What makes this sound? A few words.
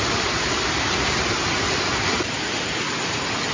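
rain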